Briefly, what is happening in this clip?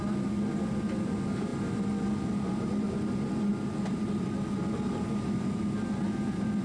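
Steady cabin noise inside a Boeing 777-300ER taxiing after landing: an even drone from its GE90 engines and cabin air, with a strong low hum and a faint higher tone running through it.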